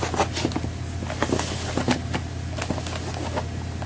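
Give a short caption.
Long fingernails tapping and scratching on a cardboard tea box.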